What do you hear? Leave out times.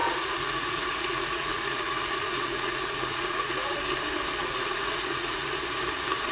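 Vegetable filling with a little ground pork sizzling steadily in a lidded wok over the fire.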